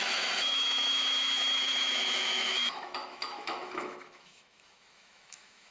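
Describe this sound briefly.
Electric random-orbit sander with a vacuum hose attached, running against a maple sphere as it spins on a wood lathe.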